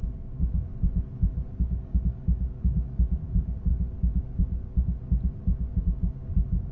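Low ominous drone of a horror film's soundtrack: a dense, uneven throbbing rumble in the bass with faint steady tones held above it.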